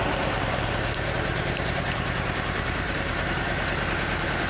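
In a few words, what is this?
motorcycle engine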